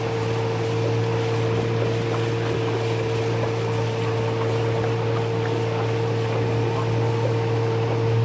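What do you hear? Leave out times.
Small boat's outboard motor running steadily at speed, a continuous drone, with wind on the microphone and rushing water.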